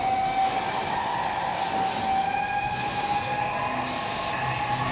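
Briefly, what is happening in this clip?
Ghost train ride car running along its track.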